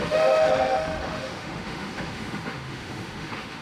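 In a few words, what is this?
steam whistle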